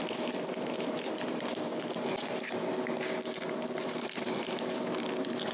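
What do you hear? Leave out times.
Foil wrapper of a block of cream cheese crinkling and tearing as it is peeled open by hand, in scattered small crackles, over a faint steady hum.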